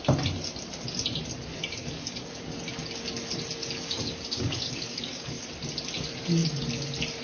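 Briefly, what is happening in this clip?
Masala-coated chicken pieces deep-frying in hot oil in a kadai.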